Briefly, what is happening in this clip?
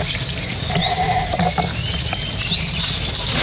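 Outdoor animal ambience: many short, high, rising bird chirps repeat throughout.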